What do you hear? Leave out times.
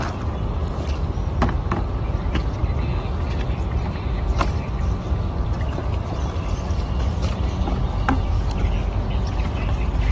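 Metal ladle scooping food out of a plastic bucket and knocking against the plastic bowls.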